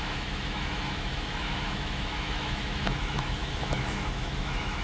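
Heavy diesel machinery running: a steady low engine rumble, heard from inside a machine's cab.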